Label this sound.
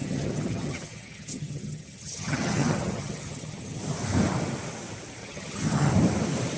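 waves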